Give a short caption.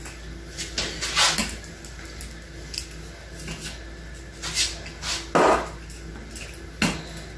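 Wooden rolling pin rolling out butter-laminated Danish dough on a wooden butcher-block counter.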